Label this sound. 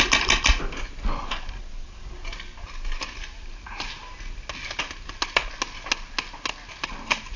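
paintball gun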